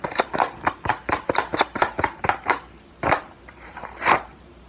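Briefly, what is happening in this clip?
Cardboard box of cornstarch and its paper inner lining being handled and opened.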